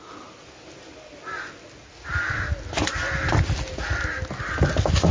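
Harsh bird calls, about five short calls in a row of roughly half a second each, over a low rumble, with a couple of sharp knocks near the end.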